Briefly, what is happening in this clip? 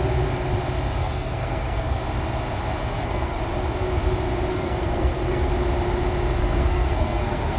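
Jet airliner engines running at a distance.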